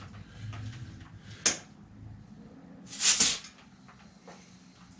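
Floor pump at a road-bike tyre: a sharp click about one and a half seconds in, then a loud burst of air hiss about three seconds in, as the pump is worked on the tyre valve.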